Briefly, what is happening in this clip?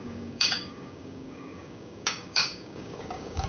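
A silicone spatula scraping and knocking against a glass mixing bowl as sugar is worked into cream cheese, with scattered sharp clinks on the glass.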